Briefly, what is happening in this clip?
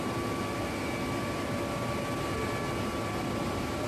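Steady drone of industrial plant machinery.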